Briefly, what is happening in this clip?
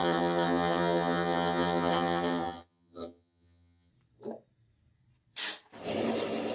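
Workshop power tool working metal in several separate runs: a short sharp burst, a rough rasping stretch.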